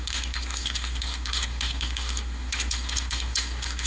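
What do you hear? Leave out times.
Computer keyboard typing, faint.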